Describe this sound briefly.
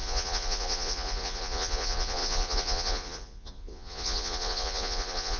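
Popped popcorn being shaken and tossed in a large stainless steel mixing bowl to coat it with sauce.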